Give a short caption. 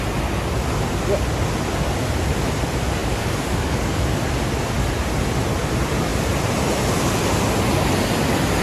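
Waterfall and river in spate, swollen and muddy with rain and snowmelt.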